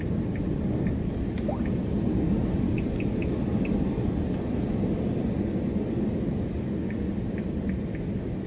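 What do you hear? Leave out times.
Steady low rumble of wind and rain as a severe squall line arrives, with a few faint, short high chirps scattered through.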